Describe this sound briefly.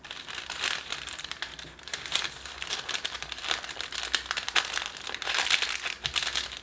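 Wooden rolling pin rolling crumbly tart dough under parchment paper: the paper crinkles and crackles steadily with many small ticks as the dough is pressed flat.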